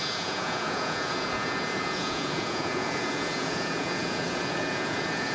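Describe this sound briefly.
Jet airliner engines whining steadily at taxi power, with several steady high tones over a rushing noise.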